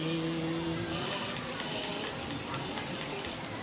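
A voice holds one sung note for about a second. Then a battery-powered toy parrot's small motor whirs and rattles as the toy flaps its wings.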